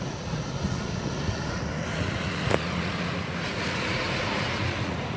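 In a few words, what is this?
traffic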